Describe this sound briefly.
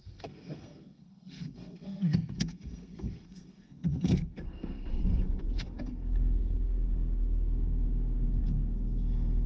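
Car engine idling, heard from inside the cabin.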